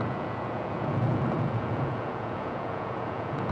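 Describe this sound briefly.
Honda Civic's engine and road noise inside the cabin, with the engine settling to a steady cruise at about 2,000 rpm after a hard run near 6,300 rpm. A low rumble swells and fades several times.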